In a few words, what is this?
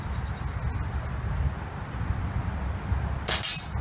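BB gun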